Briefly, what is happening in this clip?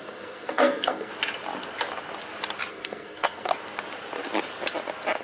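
Hand tools and small metal parts clicking and clinking irregularly while the steering stem nut and washers are fitted at the top of a motorcycle's steering head.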